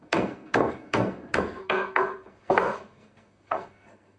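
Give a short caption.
Mallet blows knocking a glued stretcher's tenon home into the mortise of a round wooden leg: about eight sharp wooden knocks in quick, uneven succession.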